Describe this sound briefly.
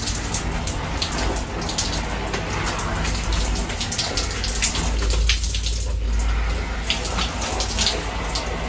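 Shower spray running steadily and pattering on the hood and shoulders of an Arc'teryx rain jacket: a continuous hiss of water dotted with many small drop taps.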